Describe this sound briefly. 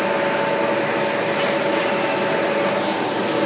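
Cotton opener machine running steadily: a constant motor hum over an even rush of noise as opened cotton fibre blows out of its outlet.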